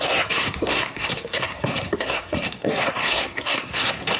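Stanley Sweetheart No. 4½ smoothing plane taking quick, repeated light shaving strokes across a laminated hardwood cutting board. The iron shears at an angle across the grain of the glued-up strips.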